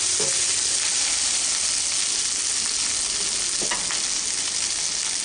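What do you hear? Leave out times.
Cooked basmati rice and vegetables sizzling in hot oil in a nonstick wok as a spatula stirs them, with a steady hiss and a few sharp clicks of the spatula against the pan.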